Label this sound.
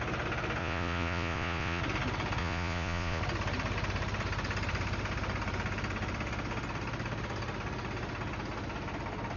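tractor engine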